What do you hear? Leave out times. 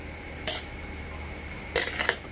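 Metal spoons clanking against the side of a large stainless steel bowl as glass noodles are tossed and mixed.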